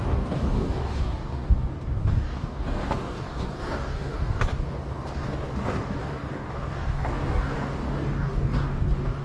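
Wind buffeting the microphone over the rumble of sea waves, with a few scattered clicks and knocks and a steady low hum through the second half.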